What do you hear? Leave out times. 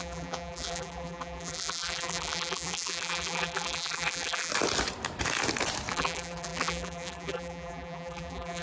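Foil wrapper of a Pokémon Chilling Reign booster pack crinkling and tearing as it is opened.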